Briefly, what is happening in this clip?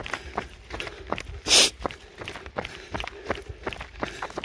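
A runner's footfalls on an asphalt road, a steady rhythm of light steps.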